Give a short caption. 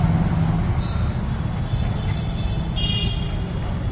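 Steady low engine rumble, like road traffic.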